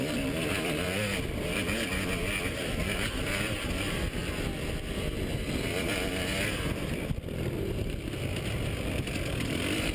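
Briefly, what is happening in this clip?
Two-stroke KTM 300 dirt bike engine being ridden hard along a rough trail, its pitch rising and falling continuously with the throttle.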